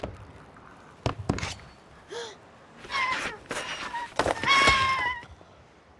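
A few thuds and footfalls of someone scrambling over crates, then a wounded baby dragon crying out in a string of high, wavering squeals over the last few seconds.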